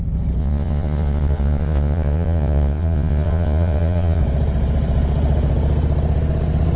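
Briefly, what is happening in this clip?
Harley-Davidson Road Glide Special's V-twin engine running steadily at cruising speed, a low, even drone that holds without change.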